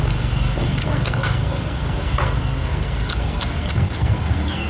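Small knife scraping the skin off a fresh ginger root in short, irregular strokes that give sharp little clicks, over a steady low hum.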